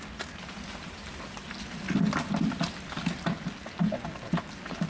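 A fish and a cast net being handled on the bamboo-slatted floor of a wooden boat: irregular soft thumps and light clicks, starting about two seconds in.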